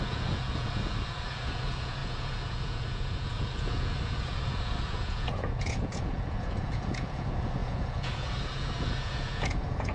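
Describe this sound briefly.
Small fishing boat's engine running steadily, with scattered knocks and rattles as a steel-framed king crab pot is handled and set down on deck.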